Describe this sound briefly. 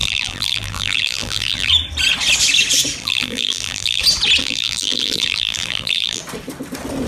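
A flock of budgerigars chattering.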